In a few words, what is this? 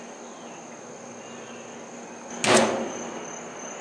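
insects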